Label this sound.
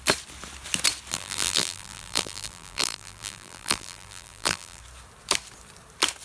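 chopping tool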